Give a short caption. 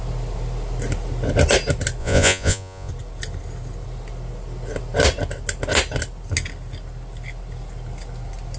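Small metal parts (aluminium angle pieces and threaded rods) clinking and clicking as they are handled and set down, in a few short clusters of sharp clicks, over a steady low hum.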